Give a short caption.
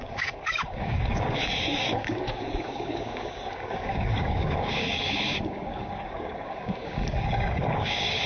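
Scuba diver breathing through a regulator underwater.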